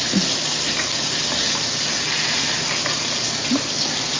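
Steady background hiss of room tone, with two faint brief sounds, one about half a second in and one near the end.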